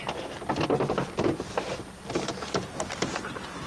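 A car's side window being opened a crack from inside the closed car, with a run of irregular clicks and rustles.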